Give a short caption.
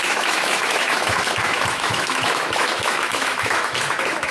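Applause.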